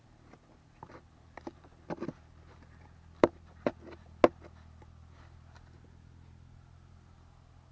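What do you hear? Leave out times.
Hand-digging in stony soil: dirt and gravel scraping, with a series of sharp knocks of stone on stone.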